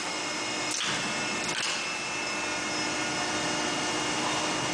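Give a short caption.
CNC wire bending machines running.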